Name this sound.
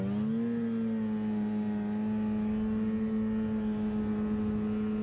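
snowmobile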